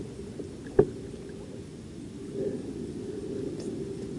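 Fishing kayak on the water: a steady low rumble with one sharp knock about a second in as gear is handled aboard.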